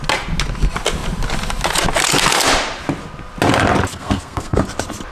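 Hydrogen-oxygen (HHO) modified Nerf Mega blaster being worked and fired: clicks and rattles of its mechanism, a short hiss about two seconds in, and a sharp bang about three and a half seconds in as the gas mix ignites.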